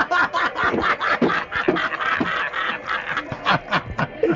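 Two men laughing hard together, a quick, steady run of ha-ha bursts.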